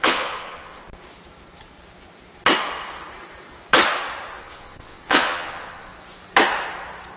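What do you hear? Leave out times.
Hammer blows driving a felling wedge into a tree's cut to tip it over.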